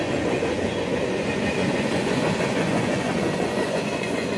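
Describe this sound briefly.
Diesel freight locomotive's air horn blowing a long blast, a short one and a final long one, the close of a grade-crossing signal.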